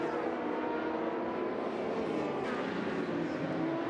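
Endurance racing motorcycle engines running and revving, with several engine notes rising and falling over one another.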